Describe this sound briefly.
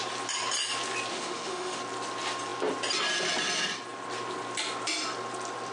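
Beaten egg poured into a hot stainless steel frying pan of meat, mushrooms and peppers, sizzling steadily.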